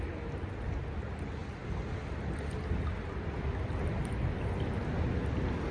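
Steady rush of a flowing stream, with a low rumble underneath that grows a little louder toward the end.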